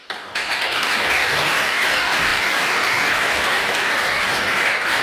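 Audience applauding: a couple of single claps, then full, steady applause from about half a second in.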